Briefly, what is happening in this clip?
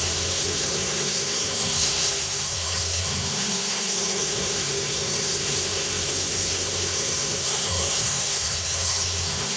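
Homemade table saw running steadily, its circular blade cutting through wooden boards in about five short cuts, each a brief high-pitched rip over the motor hum.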